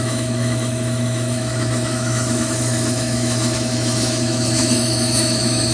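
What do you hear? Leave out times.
Tormek T4 wet grinder's motor humming steadily while the blade of a Maxam hunting knife is ground against its turning stone.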